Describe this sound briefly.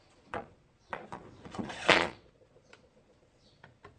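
Scattered plastic clicks and knocks from a Lexmark MS310/410/510 imaging (drum) unit being taken apart by hand with a screwdriver.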